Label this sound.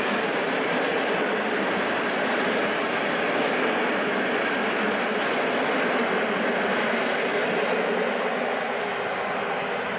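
train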